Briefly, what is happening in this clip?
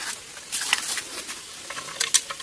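Close hand-handling noise over dry bamboo leaf litter.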